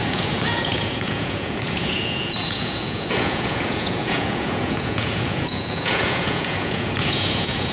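Basketball game play in a gym: a basketball bouncing on the floor, with sharp high sneaker squeaks a few times (about 2.3 seconds in, around 6 seconds and near the end), over a steady background of voices from players and spectators.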